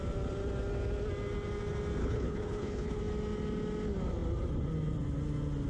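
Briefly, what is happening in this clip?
Racing kart engine heard from on board, pulling hard with its pitch climbing steadily.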